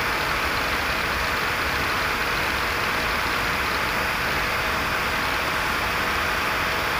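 A steady, even hiss that does not change, with a faint low hum beneath it.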